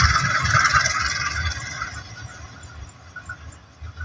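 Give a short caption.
A train with a locomotive and wagons rolling away along the track.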